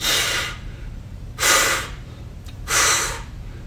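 A man breathing hard, three loud breaths spaced about a second and a half apart, while he holds a stick pressed overhead under muscular tension.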